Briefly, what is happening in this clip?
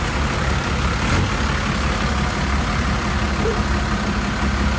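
Engine of a WWII German-style wheeled armoured car running steadily as the vehicle drives past through mud.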